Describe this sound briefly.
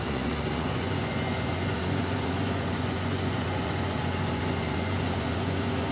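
Bulldozer diesel engine running steadily while working, heard close from the operator's seat beside the exhaust stack.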